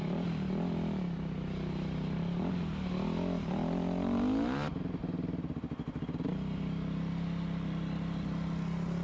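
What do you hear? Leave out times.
Yamaha YZ250 two-stroke dirt bike engine running under the rider, with several short throttle blips.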